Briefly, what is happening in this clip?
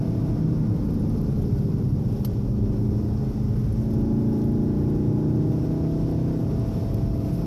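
VW Golf VII R's turbocharged 2.0-litre four-cylinder engine heard from inside the cabin at speed on a soaking-wet track. Its pitch climbs and falls as it pulls and lifts, with several sudden steps at gear changes, over steady tyre, road and spray noise.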